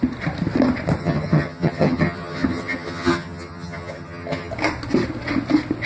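Great Dane licking and smacking peanut butter from its mouth: irregular sticky wet smacks and tongue clicks, a few a second, with louder ones about a second in, at two seconds and near five seconds.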